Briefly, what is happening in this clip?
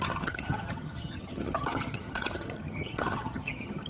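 Pickleball rally.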